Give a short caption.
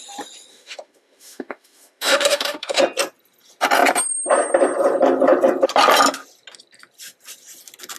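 Cordless drill-driver run in several short bursts, its motor whining up in pitch each time, backing screws out of a faceplate on the bowl's base. Clicks and rattles of metal parts being handled in between and afterwards.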